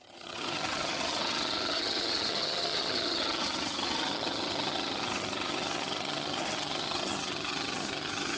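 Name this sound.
truck engine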